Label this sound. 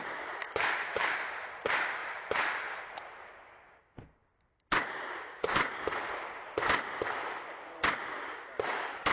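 revolver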